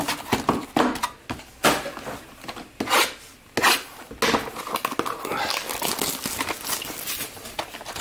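Plastic shrink-wrap on a trading-card box being torn and crinkled, with sharp taps and clicks from handling the cardboard box at first and steadier crinkling from about halfway in.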